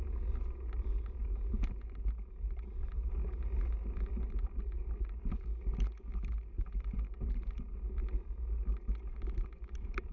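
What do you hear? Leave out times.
Mountain bike riding fast over a dirt forest trail, heard through an action camera mounted on the bike or rider: a steady, heavy rumble of wind on the microphone and trail vibration, with scattered sharp clicks and rattles as the bike hits roots and bumps.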